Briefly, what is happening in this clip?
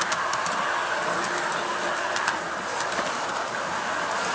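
G-scale model train running along outdoor garden track.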